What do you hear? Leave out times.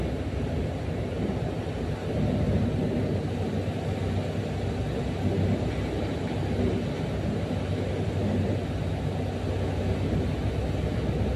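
Tugboat's diesel engine running steadily under way, heard from the wheelhouse as a loud, low, even drone.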